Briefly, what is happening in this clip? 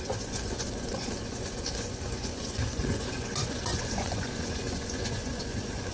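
Ladle and spoon knocking and scraping against stainless steel pots as boiled meat is scooped into a palm oil stew and stirred, over a soft sizzle from the pot.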